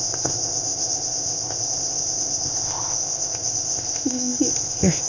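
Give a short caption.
Chorus of insects shrilling steadily at a high pitch with a fast, fine pulsing texture, over a faint low steady hum.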